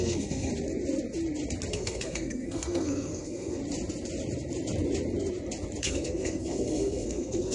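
A flock of domestic pigeons cooing continuously, many low wavering coos overlapping, with scattered light clicks and one sharper click about six seconds in.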